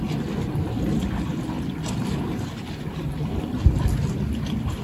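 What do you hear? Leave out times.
Wind buffeting the microphone: a low, gusty rumble.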